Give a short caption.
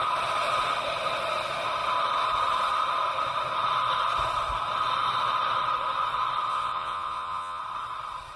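Continuous hissing scrape of a descent on groomed snow, the rider's edges carving over the packed surface.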